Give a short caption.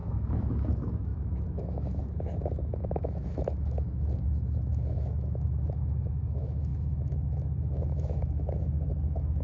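Diesel locomotive engine running steadily out of view, a low rumbling drone with a constant hum, and light crackles over it.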